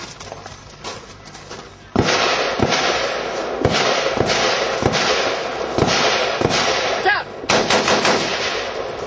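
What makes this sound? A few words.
rifle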